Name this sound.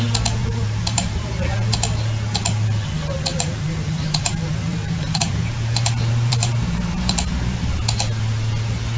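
computer mouse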